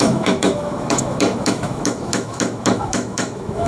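A small hammer tapping brass pins into a wooden knife-handle scale, in quick light strikes about four a second. Near the end comes one louder knock as the hammer is set down on the bench.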